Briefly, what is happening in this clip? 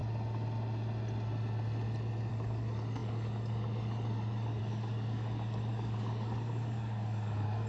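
Small crawler bulldozer's diesel engine running steadily as it pushes dirt.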